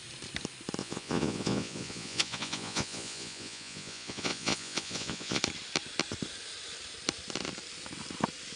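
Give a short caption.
N-scale model steam locomotive and flatcars running on the layout track: a steady hiss-like running noise.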